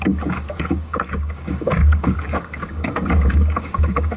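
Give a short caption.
Small waves slapping and knocking irregularly against the hull of a small fiberglass boat that is not under power, over a steady low rumble.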